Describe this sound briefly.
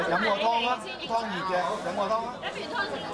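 Several people talking at once around a dinner table: indistinct, overlapping conversation and chatter.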